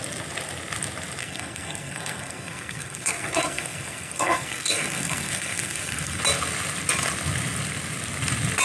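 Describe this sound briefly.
Potatoes and sliced onions frying in oil in a steel kadai, with a steady sizzle.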